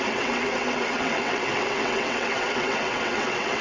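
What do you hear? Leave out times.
Short Tucano's Garrett TPE331 turboprop engine and propeller running steadily in flight: a constant drone with several held tones over a broad hiss.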